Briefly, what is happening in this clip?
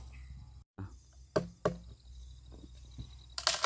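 Steady insect trilling over a low hum. After a cut, two sharp knocks.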